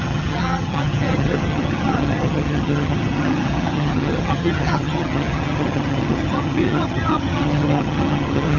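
Street recording with a steady, heavy low rumble of vehicle engines, and people's voices calling out in short bursts over it.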